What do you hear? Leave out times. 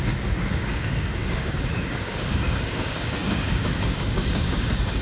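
Double-stack intermodal container cars of a long CSX freight train rolling past: a steady, loud rumble of wheels on rail, with scattered clicks.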